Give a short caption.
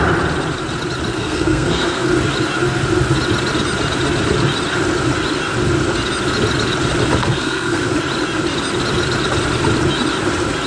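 Voron V2.4 CoreXY 3D printer printing fast: the stepper motors and belts whir as the toolhead darts back and forth, over the steady hum of the cooling fans.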